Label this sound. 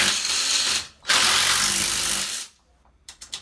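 cordless drill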